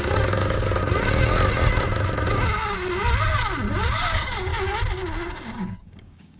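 Motor and geartrain of an electric RC rock crawler whining as it drives over dirt, the pitch rising and falling again and again with the throttle, then dying away near the end.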